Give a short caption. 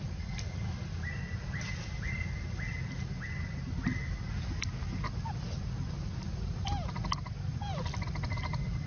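Animal calls.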